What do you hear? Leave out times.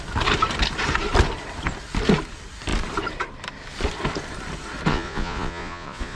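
Mountain bike descending a very rough, rocky trail: a dense, uneven clatter of knocks and rattles from the bike and tyres hitting rocks and roots, over the rush of the tyres on dirt.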